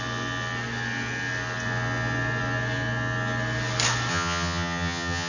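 Electric dog grooming clippers running with a steady, faint hum, with one short click about four seconds in.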